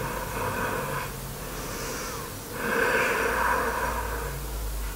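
A woman breathing slowly and audibly as she holds a deep seated forward stretch: one long breath ending about a second in, then another long breath from about three seconds in.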